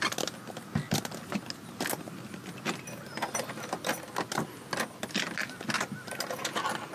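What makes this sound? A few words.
keys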